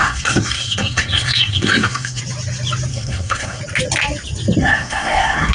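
Chickens clucking in short repeated calls, with a couple of sharp clicks about four seconds in.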